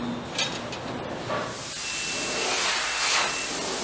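Robotic paint spray gun hissing as it sprays a coat onto an aircraft wing, the hiss coming in about two seconds in and swelling and easing. Before it there is a quieter hum with a couple of faint clicks.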